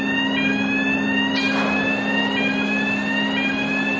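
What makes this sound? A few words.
warning alarm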